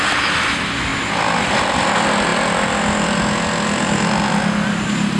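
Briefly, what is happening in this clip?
A motor vehicle engine running steadily.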